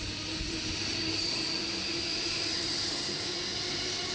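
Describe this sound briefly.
JR East E235-1000 series electric train pulling out along the platform. The whine of its inverter-driven traction motors rises slowly in pitch as it gathers speed, over a steady rumble of wheels on rail.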